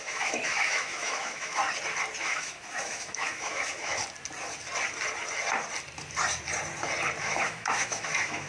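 Spatula stirring thick ground-lentil paste and eggplant in a nonstick kadhai: soft, wet scraping with small clicks, and a few sharper knocks in the last few seconds.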